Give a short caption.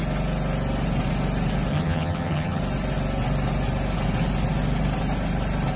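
Small engine aboard a motorized outrigger fishing boat running steadily at an unchanging speed.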